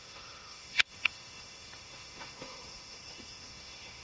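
Steady high-pitched insect chirring, with one sharp click about a second in and a softer click just after.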